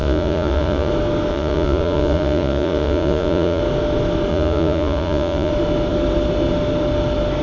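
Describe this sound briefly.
A steady machine hum and rushing noise with one constant tone, unchanging throughout.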